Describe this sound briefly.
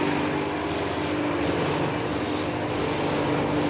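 Small gasoline engine running a forage chopper as it chops forage and blows it into a plastic silage bag.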